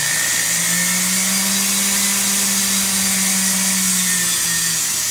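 Flex shaft rotary tool running steadily with a 3 mm round burr as it grinds into a silicone rubber mold, a thin high whine over a low motor hum. The pitch steps up slightly just under a second in and drops back near the end. Its user thinks the ball burr is worn and needs replacing.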